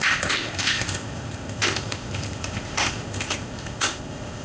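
Sharp hard-plastic clicks and clacks as a memory stick is handled and worked out of its clear plastic packaging tray: a quick cluster in the first second, then single clicks about a second apart.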